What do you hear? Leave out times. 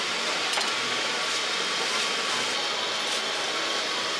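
Steady loud roar of a street-food stall's cooking equipment, with faint voices underneath and a few light clicks of utensils.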